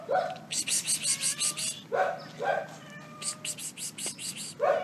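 Domestic cat meowing several times in short calls as it is coaxed toward its owner, with a quick run of sharp clicking sounds in between, about a second in.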